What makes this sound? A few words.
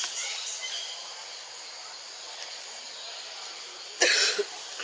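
cough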